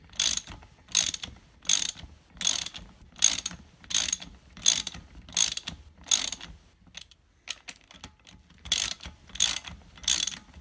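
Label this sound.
socket ratchet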